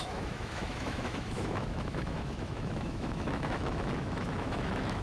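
Strong wind buffeting the microphone, loudest in the low end, over the rush of wind and breaking waves past a sailing yacht sailing hard in a rough sea.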